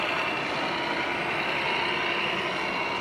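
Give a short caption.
1/14 scale radio-controlled truck driving past, a steady high whine from its drive, over the general noise of a busy hall.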